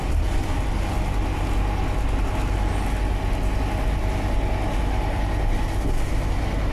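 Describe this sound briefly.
City bus under way, heard on board: engine running with a steady low drone over road noise.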